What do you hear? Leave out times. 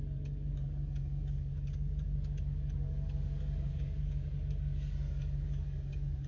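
Audi R8's 4.2-litre V8 idling steadily, low and even, with light ticking over it.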